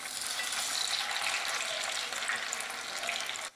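Semolina and green pea tikkis shallow-frying in hot oil in a pan over medium heat: a steady sizzle that cuts off abruptly just before the end.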